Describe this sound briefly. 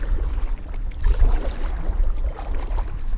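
Kayak paddled across calm water: water sloshing against the hull, under a steady low rumble.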